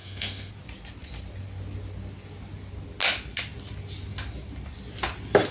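About five sharp plastic clicks and snaps from a finger working the round button and red lever on a Bosch GSS 2300 orbital sander, the loudest two close together near the middle. The sander's motor is not running.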